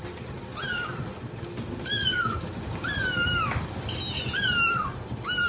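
Kitten mewing over and over: six short, high-pitched calls, each falling in pitch, about one a second.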